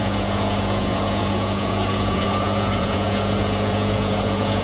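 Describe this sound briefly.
Beko WTK74011W front-loading washing machine spinning its drum on a 1400 rpm spin-and-drain cycle, with a steady low hum under a motor whine that slowly rises in pitch as the drum picks up speed.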